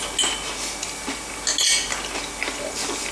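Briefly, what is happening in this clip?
Metal fork clinking and scraping on a ceramic plate while picking up food.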